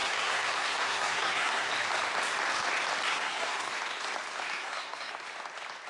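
Applause from a seated group of people clapping, thinning out and fading away over the last two seconds.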